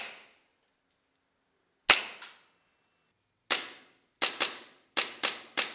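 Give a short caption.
Gas blowback airsoft pistol, a Hi-Capa-based race gun, firing: a few single shots spaced well apart.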